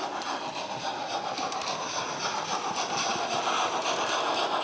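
Hornby 'Hush Hush' model steam locomotive running with a DCC sound decoder playing steam exhaust beats through its onboard speaker, mixed with the wheels rolling on the track. It grows a little louder as the engine draws near.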